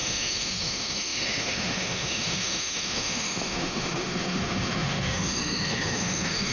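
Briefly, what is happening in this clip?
Norfolk Southern freight train of tank cars and covered hoppers rolling past close by: a steady rumble of wheels on rail, with high-pitched wheel squeal that comes and goes.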